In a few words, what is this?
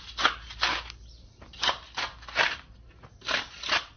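footsteps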